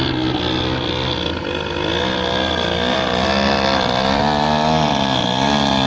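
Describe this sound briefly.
Engine and propeller of a 35% Aeroworks Extra 260 giant-scale RC aerobatic plane in flight. The note sweeps up and down again and again as it manoeuvres.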